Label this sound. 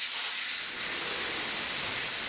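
air blow gun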